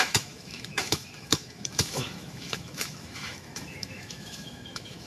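A blade hacking at the base of a bamboo shoot: a run of sharp, irregular cuts, thinning out about two and a half seconds in.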